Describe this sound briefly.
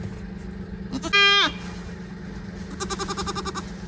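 Goats bleating.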